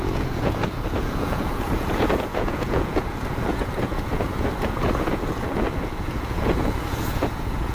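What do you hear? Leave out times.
Wind buffeting the microphone over the steady running of a Suzuki Raider 150 Fi's single-cylinder engine while cruising at road speed.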